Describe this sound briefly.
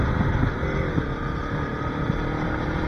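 Yamaha R3 parallel-twin motorcycle engine accelerating through the gears.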